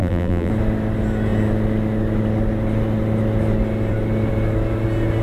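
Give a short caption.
Motorcycle engine running at a steady cruise.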